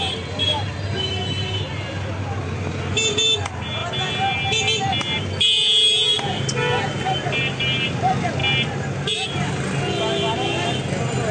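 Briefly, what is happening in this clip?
Street-market noise of voices, running vehicle engines and short horn toots, with a few sharp knocks of a cleaver striking a wooden chopping stump as fish are cut.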